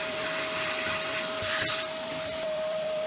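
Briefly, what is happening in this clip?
Wet-and-dry vacuum running with a steady whine while its nozzle is worked over the underside of a van, sucking up caked road dirt and grit with irregular scraping and rattling at the nozzle.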